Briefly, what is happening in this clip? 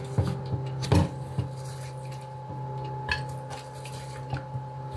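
Raw chicken pieces being handled and moved from a plastic bowl into a glass baking dish.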